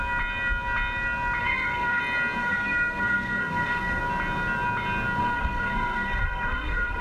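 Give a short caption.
Railroad grade-crossing warning bells ringing continuously with an even, rapid pulse, as the crossing signals are activated for an approaching train.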